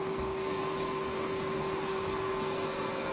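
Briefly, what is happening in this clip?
Thread grinding machine running, its narrow abrasive wheel grinding a thread into a steel shaft: a loud steady hum with a higher whine above it over a constant grinding hiss.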